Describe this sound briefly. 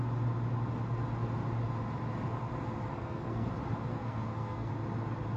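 Steady engine drone and tyre-on-road noise heard from inside a car driving at highway speed.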